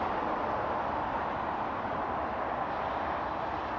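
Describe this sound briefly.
Steady motorway traffic noise: tyres and engines of lorries and cars passing at speed, blended into an even, continuous hiss with no single vehicle standing out.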